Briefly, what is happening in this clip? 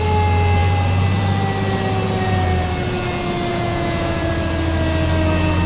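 Fire engine's heavy diesel engine drone inside the cab, under a siren whine that falls slowly and steadily in pitch as it winds down.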